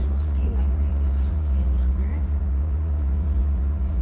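Loud steady electrical hum in the recording, a low buzz with evenly spaced overtones, under faint, indistinct conversation.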